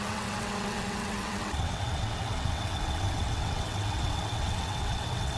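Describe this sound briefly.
Heavy diesel engines of excavators and a floating sand dredge running steadily.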